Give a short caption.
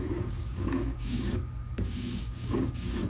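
Rubber hand brayers rolling back and forth through tacky letterpress ink on an ink slab, a sticky hiss in repeated strokes with brief pauses and small knocks between them, as the split-fountain colours are blended. A steady low hum runs underneath.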